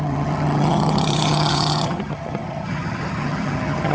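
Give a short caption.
Several cars driving at speed on a highway alongside, their engines and exhausts giving a loud steady drone, heard from inside a moving car.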